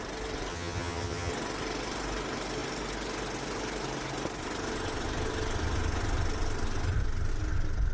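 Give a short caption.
Steady road noise of a car driving on a highway.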